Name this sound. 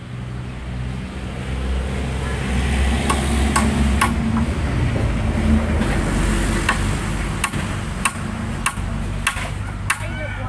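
hammer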